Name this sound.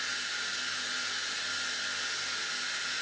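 belt grinder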